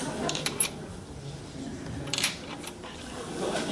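Steel nails clinking against one another as they are laid in a row on a table: light metallic clicks in two small clusters, about half a second in and again about two and a half seconds in.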